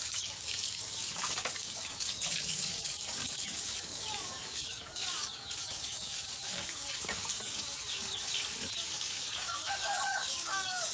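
Water spraying from a hose onto pigs in a pen, a steady hiss, with many short high chirps throughout and a brief run of clucking calls about nine seconds in. A single sharp knock about seven seconds in.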